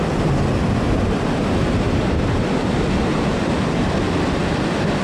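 Waterfall pouring over rock close to the camera: a loud, steady rush of falling water.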